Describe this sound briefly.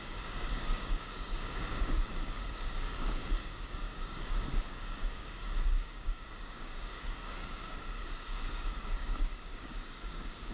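Wind buffeting the camera's microphone in irregular gusts over the rushing of whitewater around a stand-up paddleboard gliding through broken surf.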